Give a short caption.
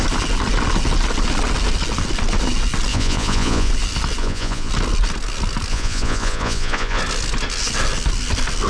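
Privateer 161 enduro mountain bike descending a wet, rough trail: tyres rolling and crackling over dirt, roots and rocks, with chain and frame rattling throughout over a steady low rumble.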